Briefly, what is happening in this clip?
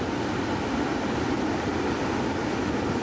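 Steady, loud rush of a rain-swollen river in flood, with white water churning through a dam's open spillway gates and over rapids.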